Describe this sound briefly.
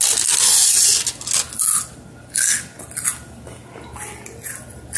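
Crunching and crinkling while a Ferrero Rocher is eaten: the crisp wafer shell bitten and chewed and its gold foil wrapper moved.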